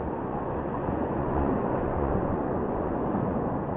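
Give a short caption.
Loud, steady rush of whitewater in a Grade 3 river rapid, heard from the kayak running it, with wind noise on the microphone.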